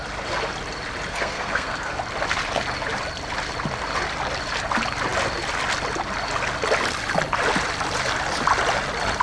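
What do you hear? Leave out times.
A swimmer splashing through a swimming pool: continuous churning water with many small splashes from the strokes.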